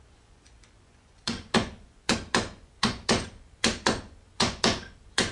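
A new battery terminal clamp being tapped down onto the negative battery post so it sits flush: about ten sharp metal taps in quick pairs, starting about one and a half seconds in.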